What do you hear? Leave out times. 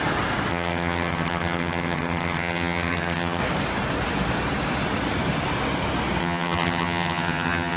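Steady hum of distant city traffic, an even noise with no single vehicle standing out.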